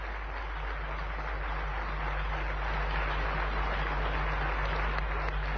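Crowd of supporters applauding steadily, swelling a little as it goes on, over a low steady hum.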